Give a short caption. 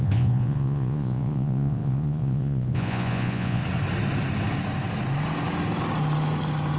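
Engines of lifted mud-bog trucks running and revving under load as they churn through deep mud and water. The pitch climbs and falls with the throttle.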